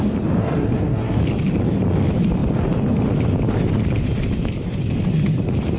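Wind buffeting the microphone of a mountain biker's camera on a fast trail descent, with steady tyre and riding noise over dirt and occasional clicks and knocks from the bike.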